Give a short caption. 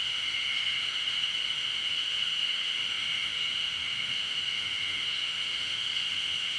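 Steady, high-pitched droning chorus of many insects.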